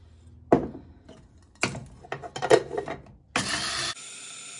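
Rolled oats being tipped into a small electric grinder: a knock about a second in, then a run of rattling clicks from the oats and container, then a short harsh burst of noise that cuts off suddenly, leaving a steady hum.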